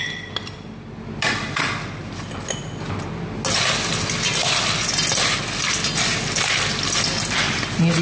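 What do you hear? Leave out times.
A metal spoon clinking against a stainless steel bowl several times, each clink ringing briefly.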